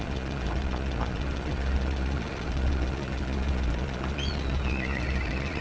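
A steady low engine-like rumble. Near the end a bird calls: a short falling whistle, then a quick trill of repeated notes.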